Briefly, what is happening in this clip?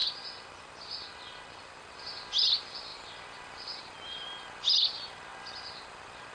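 Birds chirping.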